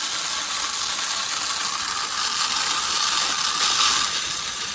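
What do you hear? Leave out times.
Green coffee beans being poured into a wire-mesh roasting drum.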